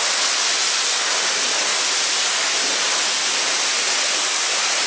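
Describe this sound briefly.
Water spraying steadily onto a carpet being washed.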